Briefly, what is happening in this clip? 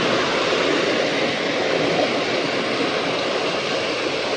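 Steady rush of river water flowing and rippling over the shallows, a constant hiss without breaks.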